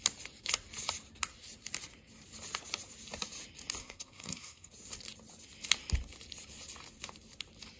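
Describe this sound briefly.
A sheet of paper crinkling and rustling as fingers fold it and press in the creases of a paper airplane, in a string of small crackles.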